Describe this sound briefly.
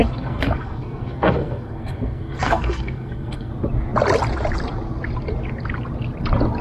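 Wooden paddle dipping and pulling through the water beside a small wooden canoe: about six short splashes at irregular intervals, over a low steady rumble.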